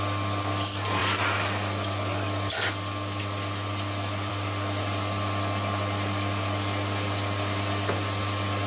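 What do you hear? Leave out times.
Small metal lathe running with a steady motor hum, with a few short metallic scrapes and clicks as a threaded steel bolt in the chuck is worked.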